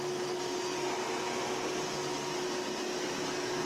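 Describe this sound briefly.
Hoover Tempo soft-bag upright vacuum cleaner running steadily with a constant motor tone while it is worked over carpet.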